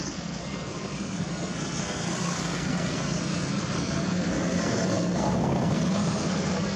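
A motor vehicle engine runs with a steady low drone over traffic noise, growing somewhat louder partway through. A short high chirp repeats about every second and a half above it.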